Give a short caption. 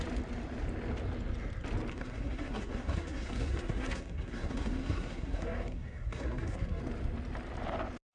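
Mountain bike riding down a dirt trail: wind rushing over the action-camera mic, with tyre and bike rattle noise.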